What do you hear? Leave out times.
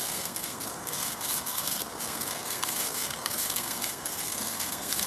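Black Cat Lost Temple firework fountain spraying sparks: a hiss with scattered sharp crackles.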